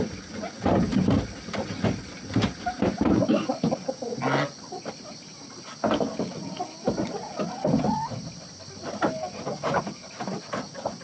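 Chickens clucking, with irregular sharp knocks and taps from bamboo poles being handled; the loudest knock comes about three seconds in.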